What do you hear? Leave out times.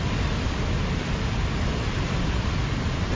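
Mountain waterfall: water falling and rushing steadily as an even, unbroken noise, heaviest in the low pitches.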